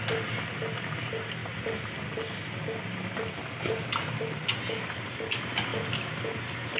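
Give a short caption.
A pot of fish paksiw boiling on a gas stove: steady bubbling of the vinegar broth with scattered sharp pops and clicks.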